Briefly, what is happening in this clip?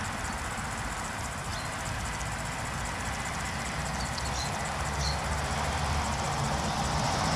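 Steady background hiss with faint rustles and light clicks from the straw bedding as the lamb shifts on its feet.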